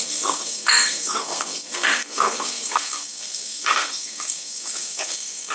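A spatula stirring and scraping through onions, cashews and garlic sautéing in oil in a nonstick frying pan: a steady light sizzle with irregular scrapes and taps on the pan.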